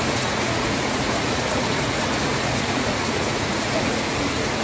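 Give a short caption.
Heavy rain falling steadily on a wet paved street: an even, unbroken hiss.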